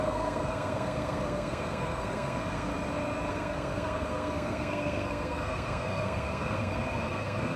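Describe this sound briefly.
Five-layer cast stretch-film extrusion line running: a steady machine drone with several constant tones.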